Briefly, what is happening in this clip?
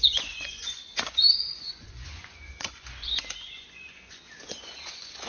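Small hatchet chopping at a thin sapling, with irregular sharp chops and knocks of wood. Small birds chirp now and then, with short calls falling in pitch.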